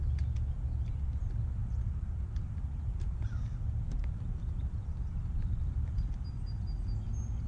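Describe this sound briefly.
Steady low rumble outdoors, with a few faint high bird chirps and scattered light clicks of hands handling the metal lamp head.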